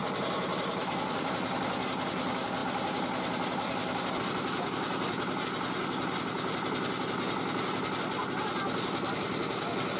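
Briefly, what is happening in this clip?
Puffed-rice stick extruder (bỏng gạo machine) running steadily, its motor driving the machine as a continuous rod of puffed rice is pushed out of the nozzle.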